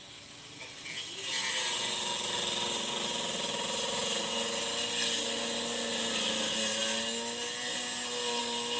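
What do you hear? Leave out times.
A small engine running at a steady pitch.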